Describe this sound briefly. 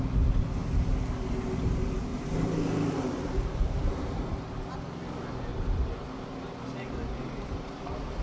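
City street sound: a motor vehicle's engine running close by with a steady low rumble, amid traffic and passers-by's voices.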